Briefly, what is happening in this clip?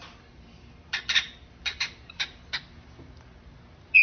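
Cockatiel calling and whistling.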